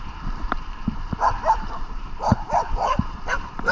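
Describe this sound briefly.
A dog barking.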